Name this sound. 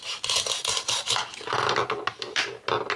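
velcro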